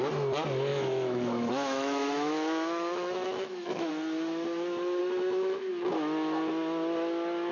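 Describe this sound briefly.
Lancia Stratos HF Group 4 rally car's mid-mounted Ferrari Dino V6 accelerating hard and loud, the revs climbing and dropping sharply at each upshift. There are two separate runs.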